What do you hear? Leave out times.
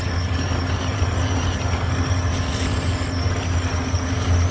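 A 1983 Evinrude 70 hp two-stroke outboard running steadily at high speed, with an even drone and no change in pitch. It is running strong on a fresh set of spark plugs, its lost full-throttle power restored.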